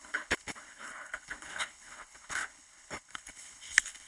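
Velomobile hood being handled and swung on its homemade hinge from inside the shell, with a series of short scrapes and rubs of the hood against the shell. A small click a little over three seconds in, then a sharp, louder click at about four seconds.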